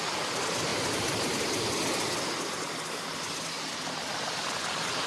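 Steady, even hiss of small waves washing onto a shingle beach.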